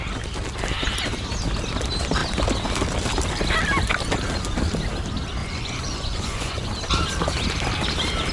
Feeding Time, Littlehampton, South Australia - Feeding Time - Suffolk Sheep
Suffolk sheep being fed on lucerne hay. The squawking birds in the background are Sulphur Crested Cockatoos. (other birds include plover, magpie, currawong, various parrots and the neighbours chickens)
Recorded with Rode NT4 (in a Rode Blimp) straight into a Sound Devices 702. No post production other than trimming and volume envelope.
19 April 2009